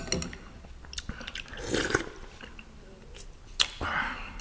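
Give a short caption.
Close-up eating sounds: a metal spoon clinking and scraping against a glass bowl of borscht at irregular moments, between chewing and sipping from the spoon.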